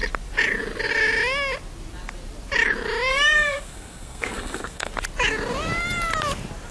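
A cat meowing up close: four drawn-out meows, each about a second long, bending up and then down in pitch. A couple of sharp clicks fall between the last two meows.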